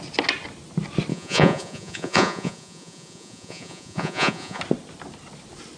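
USB-B cable plug pushed into the USB port on the back of a Numark DJ controller: a run of small plastic-and-metal clicks and knocks, the two loudest about one and two seconds in. A few softer clicks follow around three and a half to four and a half seconds in as the cable is handled.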